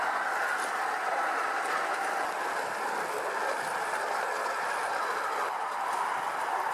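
Small wheels of a handmade rail trolley rolling along steel train tracks: a steady metallic rolling noise that holds even throughout.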